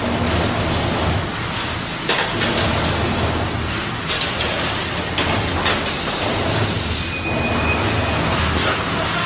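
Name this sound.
bending machine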